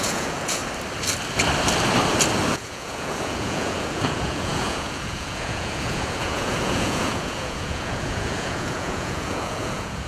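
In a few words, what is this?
surf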